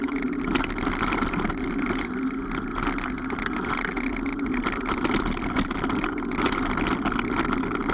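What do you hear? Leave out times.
Mountain bike riding along a trail: steady rushing wind noise on the on-board camera's microphone along with tyre noise, and frequent small clicks and knocks from the bike.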